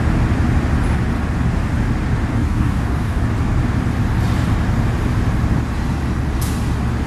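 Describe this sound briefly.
Diesel engine of a Volvo EC300DL hydraulic crawler excavator idling steadily, a loud low drone.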